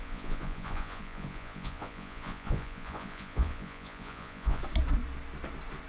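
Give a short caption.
A person moving about a small room close to the microphone.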